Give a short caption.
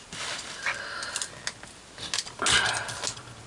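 Light clicks, taps and rustling of small craft pieces being handled on a work table.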